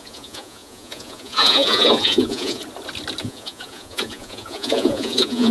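Water lapping against the hull of an outrigger fishing boat, with small scattered knocks and clicks and a louder rush of water noise about one and a half seconds in.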